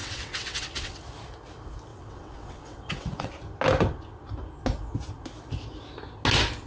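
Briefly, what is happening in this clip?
Plastic cling film crinkling as it is spread and smoothed over a glass dish.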